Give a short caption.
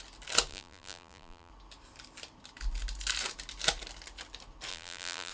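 Plastic trading-card pack wrappers crinkling and tearing as packs are opened and the cards handled, in irregular bursts with a few sharp clicks.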